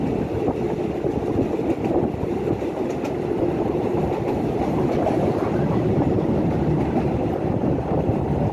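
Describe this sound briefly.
Train running along the rails, heard from aboard through an open window: a steady rumble of wheels and running gear.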